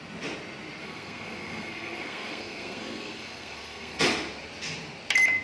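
Samsung microwave oven's control dial clicking as it is turned to set the grill timer, over a steady hum. About three and a half seconds in comes a sharp knock, then a click and a short high beep as the oven starts.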